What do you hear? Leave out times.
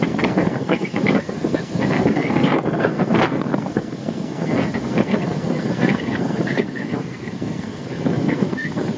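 Fifty-mile-an-hour straight-line wind buffeting the microphone in loud, uneven gusts, over choppy lake waves washing against the shore and dock.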